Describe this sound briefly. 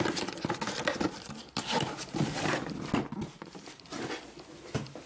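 Cardboard boxes and packaging handled by hand: irregular rustling and scraping with sharp knocks.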